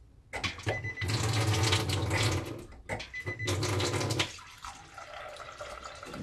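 Kitchen tap water running, starting about half a second in and splashing into a stainless steel sink, briefly cut off around two and a half seconds in. It then runs on more quietly as a thin stream from the water ionizer's spout fills a rice-cooker pot of rice.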